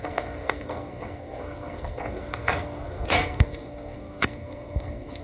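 Red silicone spatula stirring a thick milk and dry-milk batter in a nonstick pan while khoya is being cooked: faint scraping with scattered light clicks and taps, the sharpest about three seconds in and another about a second later.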